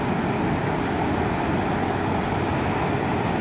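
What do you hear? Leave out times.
Fast brown floodwater of a swollen creek rushing over its banks and across a paved trail: a steady, unbroken rush of water.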